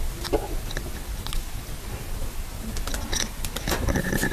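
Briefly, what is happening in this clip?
Scattered light clicks and crinkles of a plastic pack being handled on a kitchen scale.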